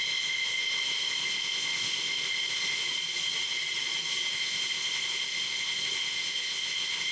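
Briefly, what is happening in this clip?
F-15E Strike Eagle's twin jet engines idling on the ground: a steady high-pitched whine with several held tones that do not change in pitch or level.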